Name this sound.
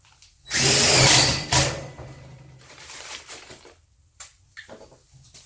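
cordless drill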